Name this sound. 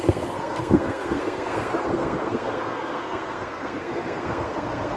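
traffic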